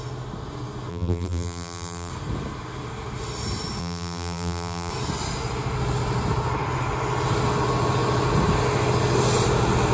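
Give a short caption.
Freightliner Class 66 diesel-electric locomotive passing under power with a train of loaded box wagons.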